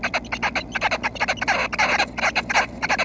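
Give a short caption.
Feathered red-breasted nuthatch nestlings in the nest cavity, close to the microphone, keeping up a continuous rapid chatter of short calls.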